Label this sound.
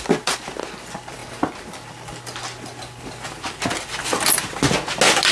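handling noise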